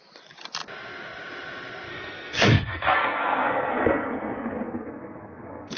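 A loud gunshot about two and a half seconds in, with a long echoing tail that dies away over the next few seconds. Shorter sharp cracks come at the very start and near the end.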